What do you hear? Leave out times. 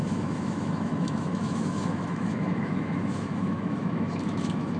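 Cabin noise of a 200 Series Shinkansen running at speed: a steady low rumble of the train on the track, with a faint steady high tone and a few light clicks.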